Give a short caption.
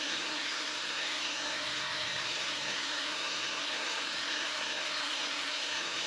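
Electric hoof-trimming grinder running and cutting into a lame dairy cow's hind claw: a steady motor whine over a harsh grinding hiss.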